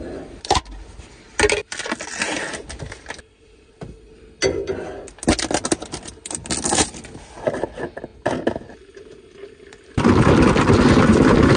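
Cooking-prep clatter: utensils and containers knocking and clicking, with packaging rustling and tearing. About ten seconds in, a loud steady sizzle of frying starts.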